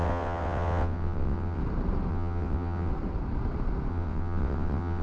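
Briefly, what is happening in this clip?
Heavy wind rush and road noise from a Harley-Davidson Pan America 1250 (Revolution Max V-twin) riding at highway speed, with the wind striking the bike-mounted microphone.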